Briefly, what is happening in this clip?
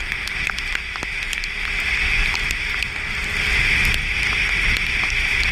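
Sport motorcycle riding on a wet road in the rain: a steady rush of wind and tyre spray, with the engine's note faint underneath and drifting slightly in pitch.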